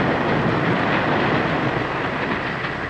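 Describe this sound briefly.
Diesel multiple unit railcar running along the track, its wheels clicking over the rail joints, the sound fading steadily as it draws away.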